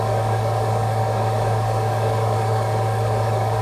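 Steady low machine hum with a thin, faint higher tone above it and a little hiss, unchanging throughout.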